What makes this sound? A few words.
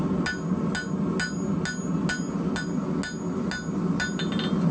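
hammer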